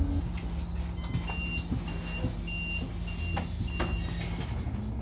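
Scania articulated city bus: five short high beeps about half a second apart, a warning signal typical of the doors about to close, over the steady low hum of the idling engine.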